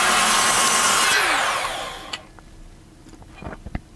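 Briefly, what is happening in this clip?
Mitre saw with a carbide-tipped wood blade running and cutting through 10 mm aluminium plate, a steady noise with a high whine.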